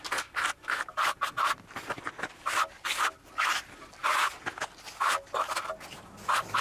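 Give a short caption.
Hand trowel scraping and smoothing wet concrete in short, irregular strokes, working the fresh slab around a floor drain.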